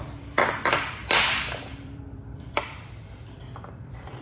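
Small hard parts clicking and clinking as they are handled and set down on a wooden pinball playfield, with one louder ringing clink about a second in and a single click near the middle.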